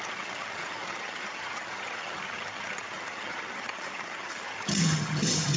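Steady applause from a congregation; about five seconds in, the band comes in with drum hits and keyboard.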